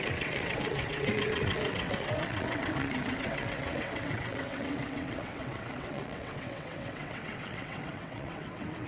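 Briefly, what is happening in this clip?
Outdoor street ambience.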